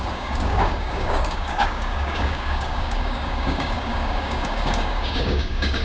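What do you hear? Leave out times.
An old Russian compartment sleeping car running at night, heard from inside the compartment.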